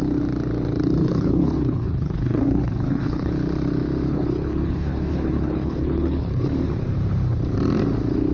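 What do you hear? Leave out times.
ATV engine running while being ridden, its pitch rising and falling with the throttle, with scattered clattering knocks and rattles throughout.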